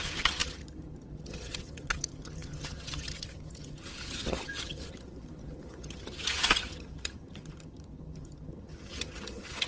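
Footsteps crunching on dry leaves and brushing through undergrowth, in irregular bursts of rustling with pauses between them; the loudest comes about six seconds in.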